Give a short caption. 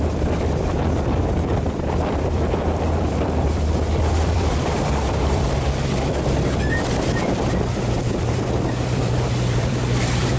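Engine of a narrow wooden passenger riverboat running steadily under way, with water rushing along the hull and wind on the microphone.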